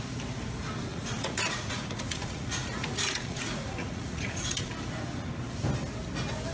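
Metal serving spoon scooping mussels and clams from a steel steam-table tray, with a handful of sharp clinks of metal against the pan and shells, over a steady low hum.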